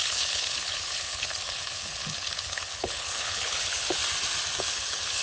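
Chopped garlic and whole spices sizzling in hot oil in a karahi: a steady frying hiss with a few short pops.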